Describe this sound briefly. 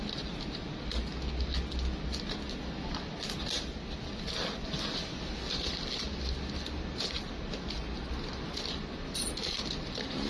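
Irregular clicks and snaps of plastic cable ties being cut with a small cutter and pulled off a plastic crate, over a low steady rumble.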